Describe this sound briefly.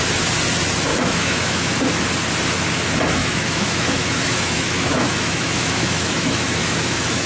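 Sliced peppers, carrots and onion sizzling steadily in a stainless steel sauté pan while being stir-fried.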